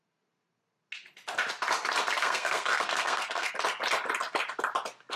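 A small audience applauding: dense hand clapping that starts about half a second in and dies away near the end.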